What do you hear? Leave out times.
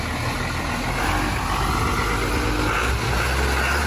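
John Deere 6800 tractor's six-cylinder turbo diesel engine running steadily near idle, with a few short louder bursts along the way.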